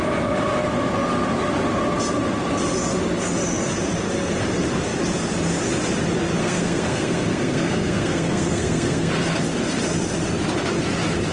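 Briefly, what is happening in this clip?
Freight train of hopper wagons passing close by at speed, hauled by diesel locomotives: a steady, loud rumble of wheels on rails with clattering over rail joints. High-pitched wheel squeal comes and goes several times as the wagons roll past.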